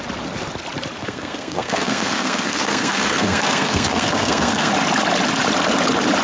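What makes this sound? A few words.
running water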